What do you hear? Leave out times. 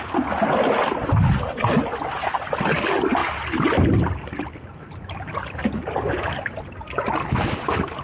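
Shallow river water splashing and sloshing in irregular bursts as it is stirred up while hunting for shrimp, with a few dull thumps among them.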